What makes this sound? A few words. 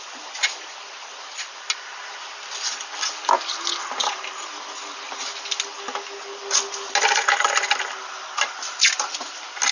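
clamps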